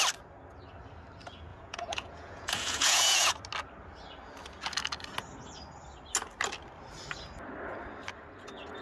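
Milwaukee M12 cordless driver running in two short bursts, one right at the start and one about three seconds in, as it backs screws out of the pressure washer's plastic housing. After that come a few scattered clicks and rattles of screws and plastic parts being handled.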